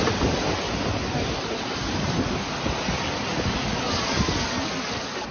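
Rushing water and wind buffeting the microphone, a steady, dense wash of noise; the high hiss drops away about five seconds in.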